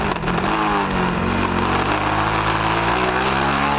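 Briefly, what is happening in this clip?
Single-seat open-wheel race car's engine heard from onboard on a hot lap. It revs up hard and drops back about a dozen times as the driver accelerates, shifts and slows for corners.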